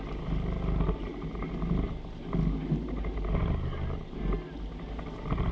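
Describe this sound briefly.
Small boat's outboard motor running at low trolling speed, under an irregular wash of wind and water noise.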